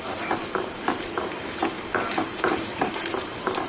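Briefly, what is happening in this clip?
Sago pearls in sugar syrup boiling hard in a pan, a steady bubbling hiss with many irregular small pops, as a silicone spatula stirs through them. The sugar is melting into a boiling syrup.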